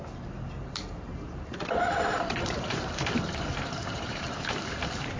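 Yamaha 10-horsepower outboard motor starting: a click about a second in, then the engine catches suddenly just before two seconds in and settles to a steady idle.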